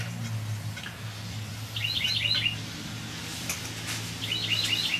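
Clusters of quick, high bird-like chirps repeating about every two and a half seconds over a steady low hum, with a few faint clicks about three and a half seconds in.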